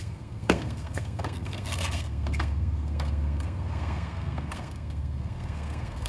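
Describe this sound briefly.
Plastic body panels of a Yamaha Nouvo LX scooter being handled and fitted back on by hand: scattered clicks, taps and knocks of hard plastic.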